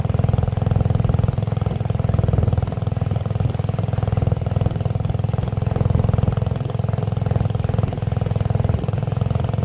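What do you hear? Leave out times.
Boat engine running steadily at cruising speed, a constant low drone with a few steady higher tones and no change in pitch.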